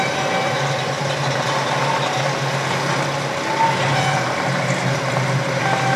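Old hot-rod pickup truck's engine idling with a steady low note while the truck creeps slowly into a garage.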